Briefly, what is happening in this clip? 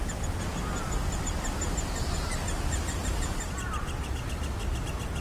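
Great spotted woodpecker nestlings calling from inside their nest hole in a tree trunk: a fast, steady run of repeated high notes that goes on and on, over a low background rumble.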